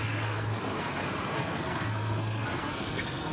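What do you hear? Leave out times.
Gas turbine of a 1/5-scale BVM F-16 model jet.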